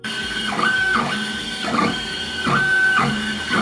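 Creality Ender 3 3D printer running: its stepper motors whine in a steady high tone that repeatedly dips lower and glides back up, about once a second, as the print head's moves change. It comes in suddenly right at the start.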